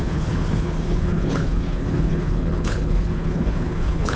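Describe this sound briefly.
Vehicle engine running steadily with road noise, heard from inside the cab while driving.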